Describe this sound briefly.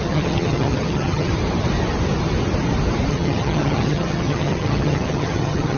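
Floodwater rushing in a loud, steady roar as it pours through the arches of a stone-arched bridge or weir.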